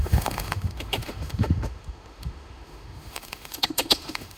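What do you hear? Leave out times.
Footsteps through tall grass and scrub, with scattered crackles and snaps of dry twigs and stalks and a rustle of leaves.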